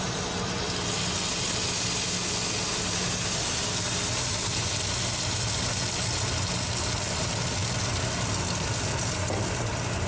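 Pancake batter and butter sizzling in a hot frying pan, a steady hiss that grows about a second in as the batter is poured, with a low hum underneath.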